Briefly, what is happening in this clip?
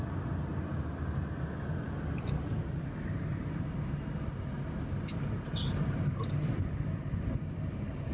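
Car driving slowly, heard from inside the cabin.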